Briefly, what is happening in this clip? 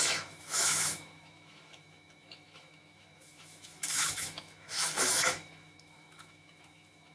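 Noodles slurped into the mouth.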